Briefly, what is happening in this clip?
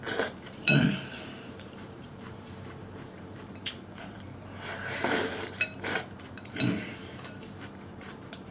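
Wooden chopsticks clinking and scraping against a porcelain bowl while instant noodles are eaten, with short noisy slurps in between.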